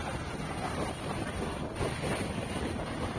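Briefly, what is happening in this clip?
Steady wind rushing over the microphone of a camera on a moving vehicle, mixed with the vehicle's low running and tyre noise.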